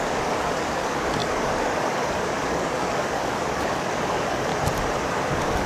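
Steady, even hiss of room noise with no speech, and a couple of faint clicks near the end.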